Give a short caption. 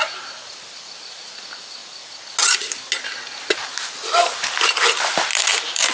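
A metal spoon clinking and scraping against a stainless steel pot and a metal plate as peas are scooped out and served.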